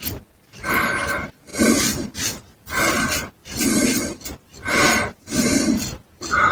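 A Merkur 34G double-edge safety razor with a Wilkinson Sword blade scraping over stubble under the chin and neck, in faint short strokes about one a second, during a final touch-up pass.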